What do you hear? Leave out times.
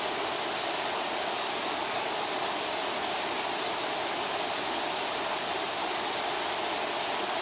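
Waterfall cascading down a rock face into a rocky river: a steady, unbroken rush of falling and tumbling water.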